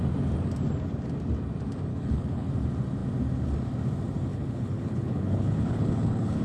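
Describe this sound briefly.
Detroit Diesel Series 60 diesel engine of a 2002 MCI D4000 coach, heard from on board while the bus is driven. Its drone swells and eases off several times as the bus pulls and lets off, with a faint high whistle that rises and falls with it.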